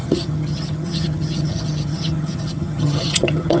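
Marker pen writing on a whiteboard: a run of short, light scratchy strokes, with a couple of small taps near the end.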